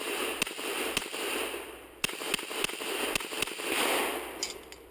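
Semi-automatic pistol firing eight shots in a timed IDPA course of fire: three evenly spaced shots, a pause of about a second, then five quicker shots, with a rushing noise between them.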